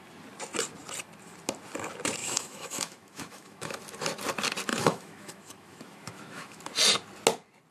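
Cardboard shipping box being opened by hand: packing tape cut and torn, with cardboard flaps scraping and rustling in uneven strokes and a louder rip about seven seconds in.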